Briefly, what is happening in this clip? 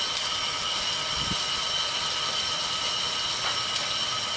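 Three-roller bicycle trainer spinning under a road bike being pedalled: a steady whine of several tones from the roller drums and tyres over a running hum.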